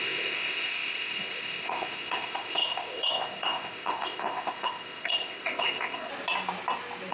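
A metal spoon scraping and tapping chayote puree out of a steel bowl into a nonstick kadai: after a faint steady hiss, a quick run of sharp clinks and knocks starts about one and a half seconds in.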